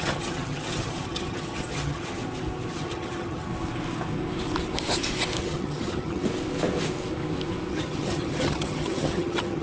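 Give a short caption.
Puppies moving about on a tiled floor: scattered light taps and scuffs over a steady faint hum.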